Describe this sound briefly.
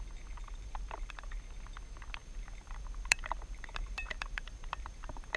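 Scattered sharp ticks and taps close to a helmet camera, a few much louder than the rest, over a low steady rumble, while riding a horse in the rain.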